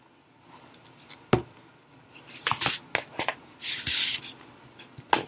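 Pages of a hardcover picture book being handled and turned by hand, starting about half a second in: paper rustles and small clicks, one sharp knock about one and a half seconds in, and a page swishing over near the middle.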